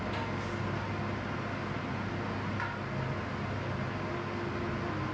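Steady rushing noise of an electric floor fan running, with a few faint clicks.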